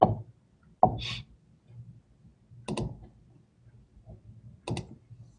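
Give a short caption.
Computer mouse clicking.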